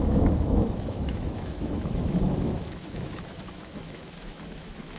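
Rain falling steadily in a thunderstorm, with scattered raindrop taps. A low rumble of thunder is loudest over the first three seconds, then dies away.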